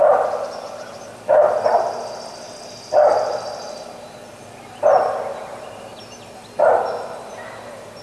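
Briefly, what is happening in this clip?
Great gray owl giving a string of loud, harsh calls, about eleven in all.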